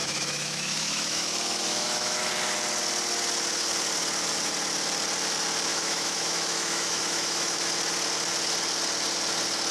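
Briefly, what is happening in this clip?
Noorduyn Norseman's radial engine and propeller running at low power as the plane taxis.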